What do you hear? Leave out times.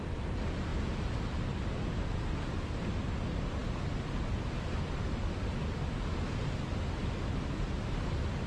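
Steady rush of a mountain river's white-water rapids and a waterfall pouring through a rocky gorge.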